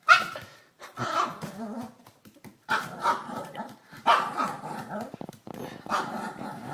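Small Maltese-Bichon cross dog barking, about five gruff barks or short bark bouts a second or so apart.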